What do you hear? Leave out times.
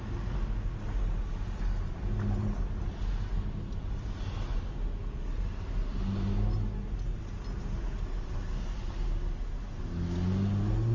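Chevrolet Camaro engine in slow town driving, a steady low drone.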